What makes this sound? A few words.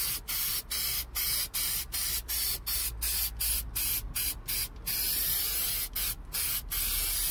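spray can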